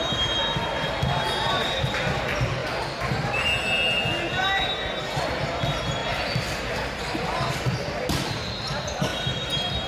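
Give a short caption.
Volleyball match in a large, echoing gym: a ball bouncing and being struck, sneakers squeaking on the hardwood court, and voices calling across the hall.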